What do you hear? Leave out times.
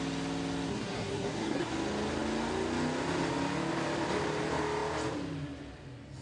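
Carbureted Ford 289 Hi-Po V8 on an engine dyno, revving up steadily under load from about 2,500 rpm.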